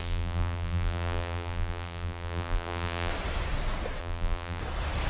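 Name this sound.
ocean waves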